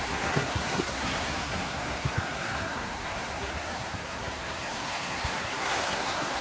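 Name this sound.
ocean waves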